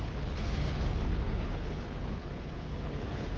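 Steady rushing noise with a deep rumble underneath and no distinct tones.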